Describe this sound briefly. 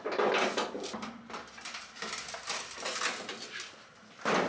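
Irregular clicks, rattles and knocks of a ratchet tie-down strap being released and unhooked from a motorcycle, in short clusters.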